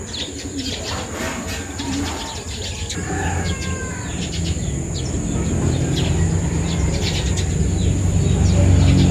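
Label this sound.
birds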